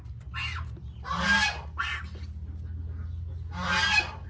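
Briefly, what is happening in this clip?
Adult waterfowl honking.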